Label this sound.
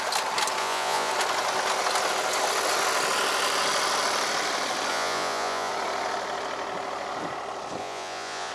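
tractor engine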